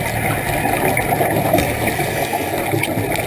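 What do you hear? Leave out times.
Underwater sound heard through a dive camera's housing: a steady low rumble and gurgle of scuba divers' exhaled bubbles.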